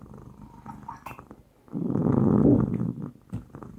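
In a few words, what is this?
cat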